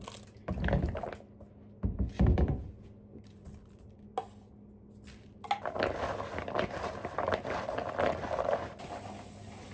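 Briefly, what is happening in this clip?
Kitchen prep sounds: knocks of a ceramic bowl being handled, a stretch of rustling.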